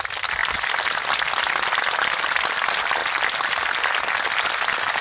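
Large crowd applauding steadily, breaking out at the end of a marching band's piece.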